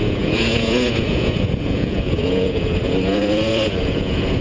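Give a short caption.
KTM 250 SX two-stroke single-cylinder motocross engine under way, its pitch climbing and falling repeatedly as the throttle is opened and closed.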